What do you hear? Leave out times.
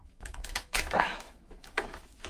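Cooked giant crayfish shell being cracked and pulled apart by hand: a run of sharp cracks and crunches.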